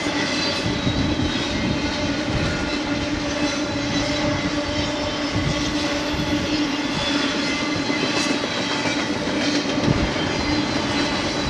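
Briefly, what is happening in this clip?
BNSF double-stack intermodal freight cars rolling past: a steady rumble of steel wheels on rail with a steady drone underneath.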